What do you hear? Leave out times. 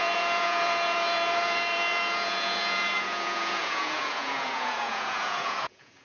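Erbauer electric router fitted with a 12.7 mm Trend round-over bit, running at full speed as it cuts a rounded edge along a southern yellow pine shelf: a steady motor whine over the cutting noise.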